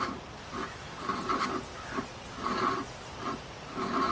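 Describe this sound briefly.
Vintage Lisle cylinder ridge reamer turned by a ratchet.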